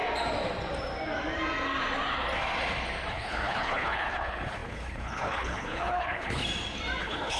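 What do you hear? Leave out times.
Echoing gymnasium sound of players and spectators chattering and calling out, with repeated thumps of a volleyball being hit and bounced on the hardwood floor.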